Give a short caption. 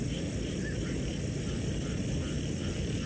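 Evening chorus of crickets and frogs: a steady high insect drone with short calls repeating throughout, over a steady low rumble.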